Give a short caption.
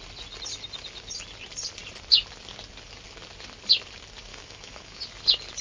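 A songbird calling.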